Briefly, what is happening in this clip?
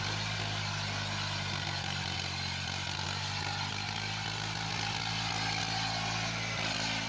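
Eicher 480 tractor's diesel engine running steadily under load while it pulls a rotavator through wet paddy mud.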